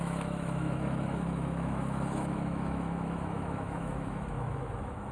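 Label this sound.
vehicle engine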